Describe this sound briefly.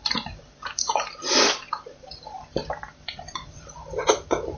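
Close-miked eating: wet chewing with sharp, irregular lip smacks and mouth clicks, and soft squishing as fingers mix rice and curry sauce on the plate.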